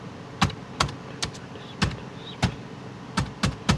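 Laptop keyboard being typed on: about nine separate keystrokes at an uneven, unhurried pace.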